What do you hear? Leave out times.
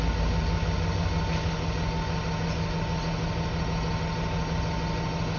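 2008 Nova Bus LFS city bus heard from inside the cabin.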